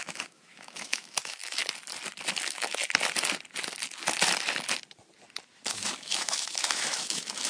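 Plastic shrink-wrap crinkling and tearing as it is pulled off a Blu-ray case, in dense crackly bursts with a short lull a little past halfway.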